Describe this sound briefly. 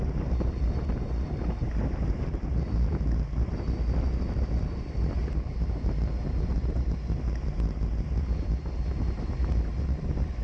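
Loud, steady wind buffeting on a GoPro's microphone from the speed of a road bicycle descending a mountain road.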